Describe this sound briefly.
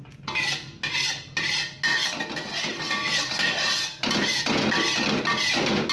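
Metal utensil clattering rapidly against dishware.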